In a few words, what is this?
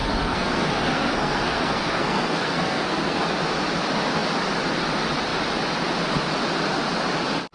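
weir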